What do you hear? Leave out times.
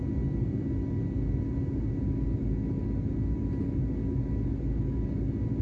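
Airliner cabin noise in flight.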